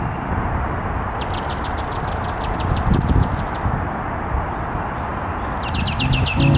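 A small songbird singing a fast trill of quick, evenly repeated high notes, about two seconds long, then again starting near the end, over a steady outdoor hiss.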